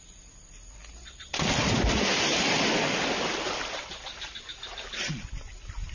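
A person jumping into deep water: one big splash about a second in, then water churning and sloshing as it settles, with a couple of smaller splashes near the end.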